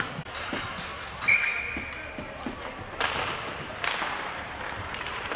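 Ice hockey game sounds: scattered clacks of sticks and puck and hissing scrapes of skates on the ice. A brief steady high tone sounds about one and a half seconds in.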